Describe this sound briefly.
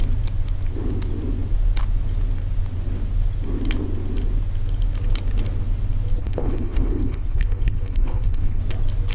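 Steel hook pick and tension wrench working in the keyway of a brass K1 Locks EVIL padlock, making faint metallic scratching and a stream of tiny clicks as the pins are lifted.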